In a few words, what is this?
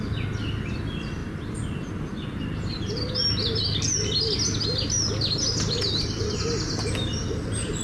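bird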